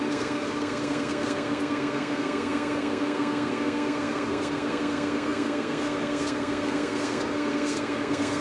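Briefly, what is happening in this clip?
A steady hum with a strong low tone runs throughout.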